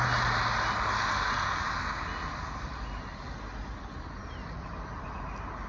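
Honda Civic Type R (FN2) driving away, its engine note and the tyre hiss on the wet road fading into the distance over the first two or three seconds. A faint steady background of distant traffic remains.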